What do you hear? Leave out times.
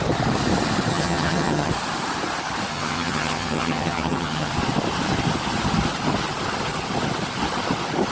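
Fast muddy floodwater rushing and churning in a steady roar of water, with wind buffeting the microphone.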